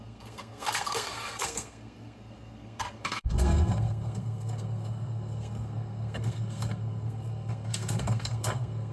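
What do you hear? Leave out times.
Plastic packaging rustling and crinkling as bread and a margarine tub are handled.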